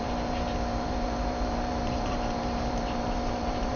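Steady electrical hum and low background rumble of the recording, with a few faint ticks scattered through it.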